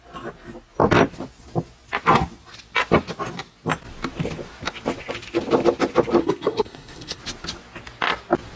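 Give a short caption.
Rusty steel parts of a vintage tape gun (frame plates, bracket, spring and nuts) being handled and taken apart by gloved hands on a wooden workbench: a scattered series of metal clicks and knocks.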